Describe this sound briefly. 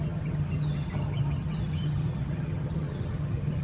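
Outdoor ambience: a steady low rumble with faint, scattered high chirps that sweep downward.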